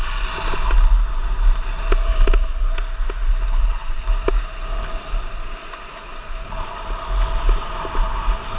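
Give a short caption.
Wind buffeting the microphone of a camera carried by a moving skier, with skis scraping over groomed snow.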